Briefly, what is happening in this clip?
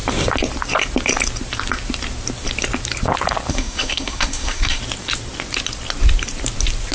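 Close-miked eating: a large mouthful of food being bitten and chewed.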